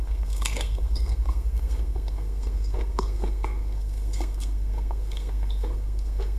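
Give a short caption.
Close-miked mouth sounds of a person eating from a spoon: chewing and many small wet clicks of the lips and tongue, over a steady low hum.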